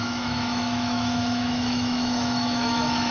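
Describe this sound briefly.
Large-scale RC model CH-113 Labrador tandem-rotor helicopter in flight.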